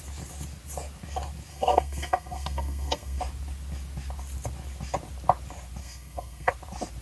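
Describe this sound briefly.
Puppies suckling at their mother's teats.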